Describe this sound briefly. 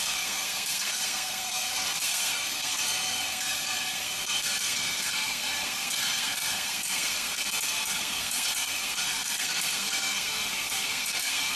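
Large flat tablets clattering steadily through a running tablet-processing machine: a rapid, continuous stream of sharp clicks and knocks over a steady machine hum.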